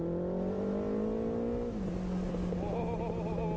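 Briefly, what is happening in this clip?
Suzuki Hayabusa's inline-four engine pulling through a gear.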